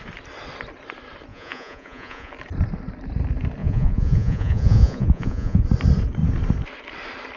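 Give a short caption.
Wind buffeting the microphone in gusts over the rumble and scattered clicks and rattles of a mountain bike rolling on a dirt road.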